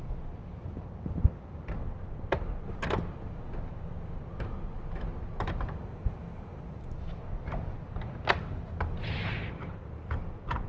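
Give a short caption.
Scattered sharp clicks and light taps of a screwdriver and plastic fairing parts being handled as T27 bolts are driven in to mount a fresh-air vent.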